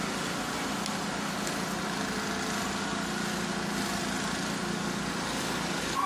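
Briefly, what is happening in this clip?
A motor running steadily with an even hum, under a steady outdoor noise.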